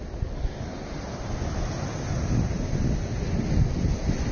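Sea surf breaking and washing against the rocks and concrete blocks of a breakwater, with wind gusting on the microphone as uneven low rumbles.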